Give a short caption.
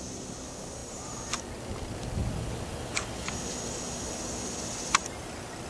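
Outdoor background noise.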